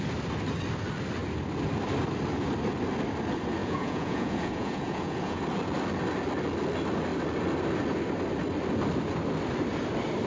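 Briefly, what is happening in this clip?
Freight cars of a long mixed freight train rolling past.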